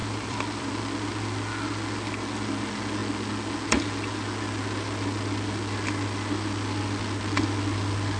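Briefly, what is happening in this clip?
A steady low hum, with a few faint clicks scattered through it.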